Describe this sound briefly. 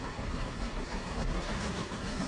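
Narrow-gauge steam train on a 750 mm line.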